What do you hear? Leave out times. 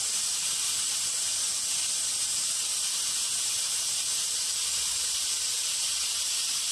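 Pressure cooker with its whistle weight lifted off, steam hissing hard and steadily out of the vent as the pressure is let out.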